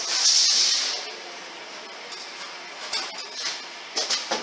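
Automatic MCB rivet insertion machine running: a loud hiss of compressed air lasting about a second near the start, then a quick series of sharp metallic clicks and clinks from its pneumatic tooling near the end.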